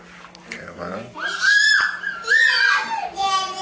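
A young child shrieking: two short, very high-pitched squeals beginning about one and a half seconds in, followed by more child vocalising in a lower voice.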